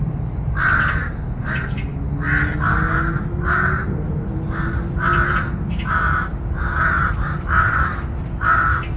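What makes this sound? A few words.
crow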